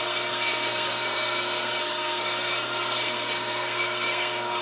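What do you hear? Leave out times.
Foot-pedal variable-speed micromotor rotary tool running with a steady high whine while its bit cleans mold lines and sprue nibs off plastic model-kit suspension parts.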